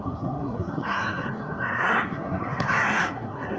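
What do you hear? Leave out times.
Carrion crows cawing.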